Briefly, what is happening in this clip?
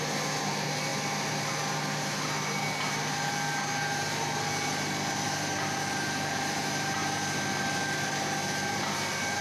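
Steel tube mill running as steel strip feeds through its forming rolls: a steady mechanical drone with a low hum and several steady whining tones over it.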